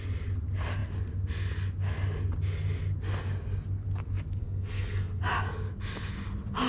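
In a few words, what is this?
breathing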